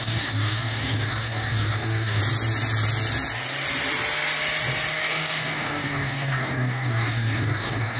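Electric angle grinder with an abrasive disc grinding the face of a round steel plate, throwing sparks. Its steady hum lightens for about two seconds near the middle, as the disc eases off the metal, then carries on.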